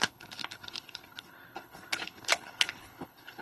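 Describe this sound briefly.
Pages of a small paper instruction booklet being handled and flipped.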